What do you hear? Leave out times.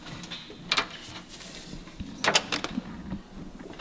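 Scattered clicks and rustles of hands handling wiring and plastic dash trim on a pickup.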